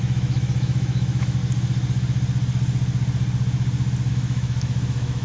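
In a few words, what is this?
engine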